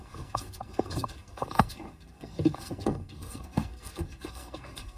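Irregular clicks and light knocks, a few a second, of a water supply line being threaded by hand onto the fitting of a Thetford RV toilet.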